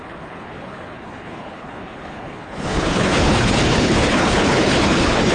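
Floodwater pouring over a dam spillway: a steady rush of water, moderate at first, turning much louder and fuller about two and a half seconds in.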